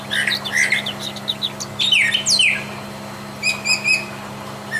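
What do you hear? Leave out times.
Brown thrasher singing.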